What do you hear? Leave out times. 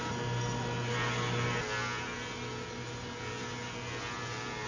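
Factory machinery on a particleboard production line running steadily: a constant hum under a hiss.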